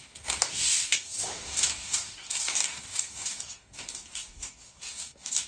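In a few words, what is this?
rustling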